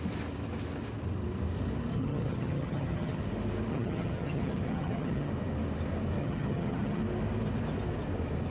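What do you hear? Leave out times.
Scania N230UB OmniCity bus's five-cylinder diesel engine and drivetrain heard from inside the passenger saloon, running steadily over road noise, its note rising and falling several times as the bus drives along.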